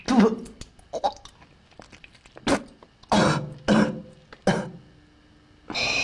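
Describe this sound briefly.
A person retching and coughing in short, irregular gagging bursts over a toilet bowl.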